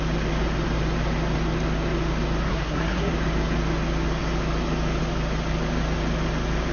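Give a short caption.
A steady low mechanical hum with a few pitched tones, like a running motor, broken by two faint clicks.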